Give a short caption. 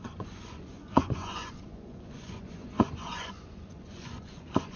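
A large cleaver-style knife slicing a seared, crusty steak with sawing strokes that rasp through the crust. Each slice ends in a sharp knock of the blade on a wooden cutting board, about seven knocks in all.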